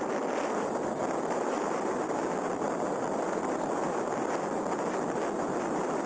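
Steady loud rushing noise, even throughout.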